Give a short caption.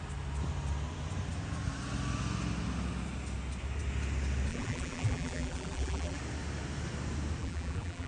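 Road traffic passing a level crossing.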